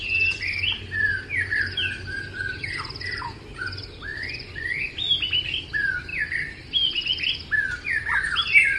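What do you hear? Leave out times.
Woodland birds singing, many quick chirping and whistled phrases overlapping, over a steady high insect buzz.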